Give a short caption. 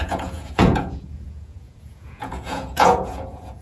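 Clicks and knocks of tools and parts being handled at an opened gas furnace.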